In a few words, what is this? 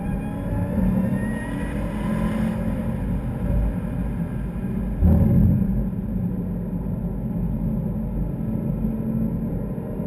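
car engine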